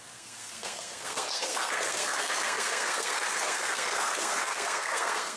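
Audience applauding: the clapping starts about a second in, swells, holds steady, and dies away near the end.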